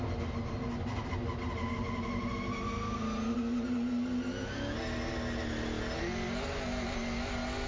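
A 625 hp LS V8 race engine running hard at race pace, heard from inside the cabin, holding steady through a corner and then climbing in pitch as it accelerates onto the straight. A fainter high whine rises along with it.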